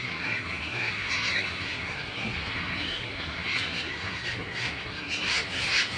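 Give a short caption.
A large flock of wild parrots calling all at once.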